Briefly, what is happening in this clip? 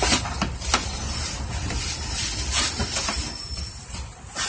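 Tissue paper and a paper gift bag rustling and crinkling as a hand digs through them, with many quick crackles.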